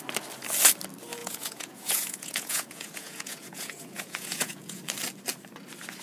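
Crinkling and rustling of a bubble envelope and its paper wrapping being handled and unwrapped by hand, in irregular crackles, loudest at the start and about a second in.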